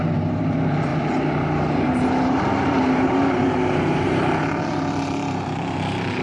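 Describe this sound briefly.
Engines of five dirt-track race trucks running hard at racing speed, a steady loud drone whose engine notes shift in pitch as the trucks accelerate and lift around the oval.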